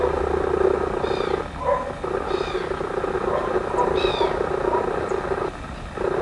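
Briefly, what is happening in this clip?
Birds giving short, falling calls again and again over a steady low hum that cuts in and out several times.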